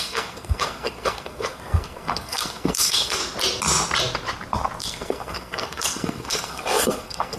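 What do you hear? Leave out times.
Close-miked eating: a person chewing and smacking a mouthful of food, with many irregular sharp clicks.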